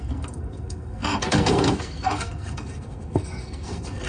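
A hand working a fuel line off its quick-connect fitting with a disconnect tool: a short scrape and rustle a little over a second in, then a light click about three and a half seconds in.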